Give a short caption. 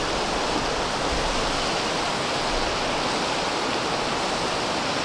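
Steady rush of flowing river water.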